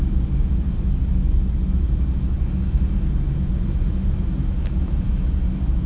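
Night street ambience: a steady low rumble of distant traffic, with a faint high chirring of insects above it.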